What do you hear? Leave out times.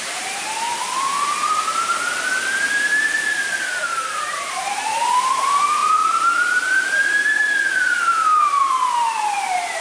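Emergency vehicle siren in a slow wail.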